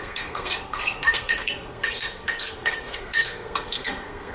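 Spoon tapping and scraping against a small ceramic bowl to empty out chopped coriander leaves: a quick, irregular run of light clinks with a short ring, stopping about four seconds in.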